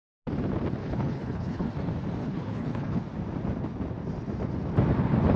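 About a second of silence, then steady low wind noise on the microphone, gusting louder near the end.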